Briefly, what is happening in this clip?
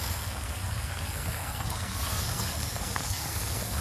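Steady outdoor background noise: an even rushing hiss over a low, fluttering rumble.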